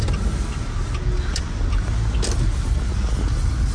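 Low, steady rumble of a car's engine and tyres heard from inside the cabin as the car slows to pull over, with a couple of faint clicks.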